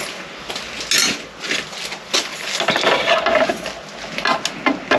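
Scattered clicks and metallic clinks of hand tools and screws being handled while a motorcycle headlight is unbolted, with the loudest clatter about a second in.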